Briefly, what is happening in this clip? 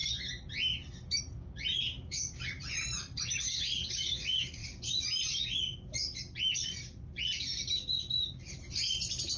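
Lovebirds in a nest box with their chicks, calling in a busy, crowded run of short, high calls.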